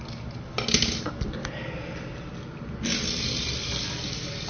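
Toys and packaging being handled and moved across a tile floor: a few clicks and knocks in the first two seconds, then a steady rushing hiss for the last two seconds or so.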